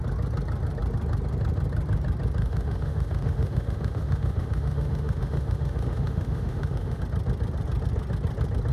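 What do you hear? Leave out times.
An engine idling steadily, a loud low rumble that runs on without a change in speed.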